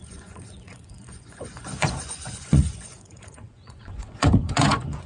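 Knocks and thumps on a small fishing boat's hull: a couple of single knocks, then a cluster of louder, heavier thumps in the last second or so.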